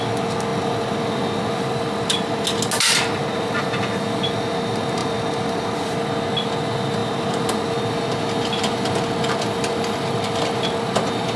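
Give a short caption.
Light clicks and knocks of screws being fastened into a rackmount UPS.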